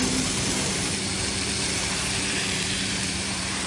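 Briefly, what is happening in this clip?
Motorized rug-cleaning equipment running steadily: a constant motor hum under an even hiss.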